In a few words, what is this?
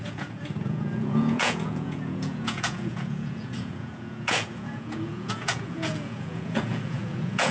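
airsoft rifle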